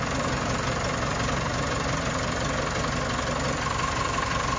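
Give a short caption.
Tractor engine running steadily.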